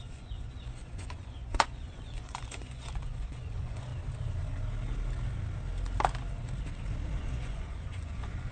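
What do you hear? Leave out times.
Hands crushing and crumbling dry sand-cement lumps, a gritty crunching with powder and grains falling back into the heap.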